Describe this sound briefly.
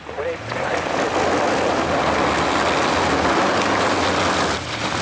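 Nissan Patrol Y62's 5.6-litre V8 working under throttle on a steep, loose dirt climb, with tyre and dirt noise as the wheels spin for grip.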